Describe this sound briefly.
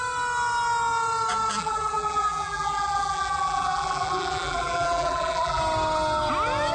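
Fire truck sirens sounding as the apparatus pass.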